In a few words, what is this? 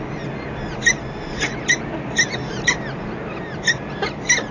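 falcon chicks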